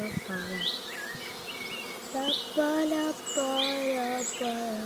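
Bees buzzing as they fly close past, each buzz lasting about half a second and sliding in pitch. Behind them a bird repeats a short rising chirp about once a second.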